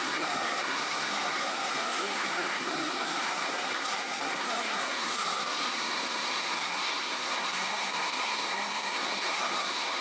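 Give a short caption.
Steady, loud drone of running paper-converting machinery on a factory floor, with a few faint steady tones through it and no distinct cutting strokes.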